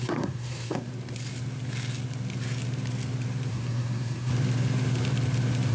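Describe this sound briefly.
A potato pancake frying in oil in a nonstick pan, sizzling steadily.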